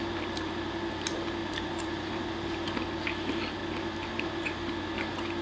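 Eating sounds: a metal fork clicking and scraping on a plate as spaghetti is twirled, with soft chewing, over a steady low hum.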